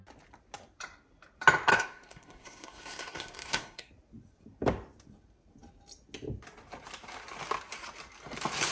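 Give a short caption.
Close handling sounds: crinkling and rustling with scattered small clicks and knocks.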